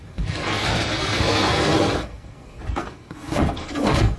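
A sliding door rolling along its track for about two seconds, then two heavy footsteps thudding on a bare wooden subfloor about half a second apart.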